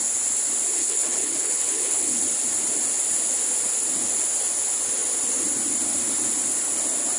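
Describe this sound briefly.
A steady, high-pitched chorus of insects shrilling without a break, over the fainter rush of a waterfall.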